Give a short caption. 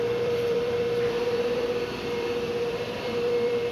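A woodworking power tool running with a steady whine, with three stretches of added higher hiss.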